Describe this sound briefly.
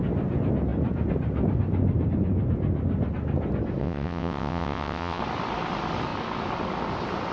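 Low rumble of a passenger train's coaches running along the line.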